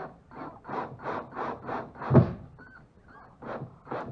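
Steam hissing in short spurts, about three a second, from the steam feed onto an ash strip being steam bent, with one heavier thump-like spurt about halfway through.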